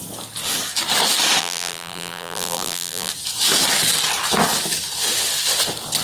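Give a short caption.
A new sponge squeezed and kneaded by hand in thick soap suds: wet squishing and crackling of foam.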